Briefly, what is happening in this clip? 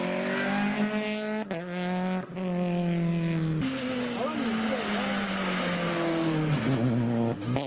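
Peugeot 208 rally car's engine revving hard through corners, the pitch climbing and dropping as it accelerates, shifts and lifts off, with a long falling pitch as it passes close by. Several separate passes follow one another, each breaking off abruptly.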